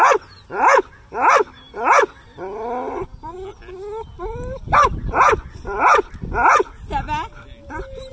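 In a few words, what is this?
dog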